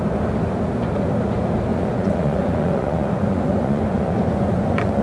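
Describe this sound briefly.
Steady low rumble of a racing sailboat under way: wind and water noise on the camera microphone.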